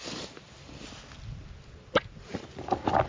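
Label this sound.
footsteps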